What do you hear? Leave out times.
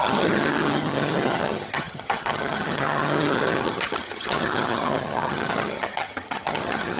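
Skateboard wheels rolling back and forth on a mini ramp of quarter-inch hardboard coated with spar urethane, the rolling rising and falling with each pass, with several sharp clacks of the board striking the ramp.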